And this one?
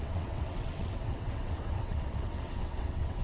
Interior>Exterior train arrives at overground station, get off and walk away, metro, underground, subway
overground, underground